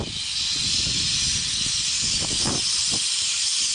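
Steam hissing hard from the cylinder drain cocks of LMS Stanier Black 5 steam locomotive 45305, steady and growing a little louder.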